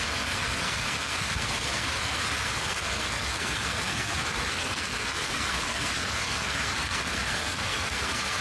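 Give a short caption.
Small waterfall pouring from a stone-wall spout into a koi pond, a steady light splashing of water.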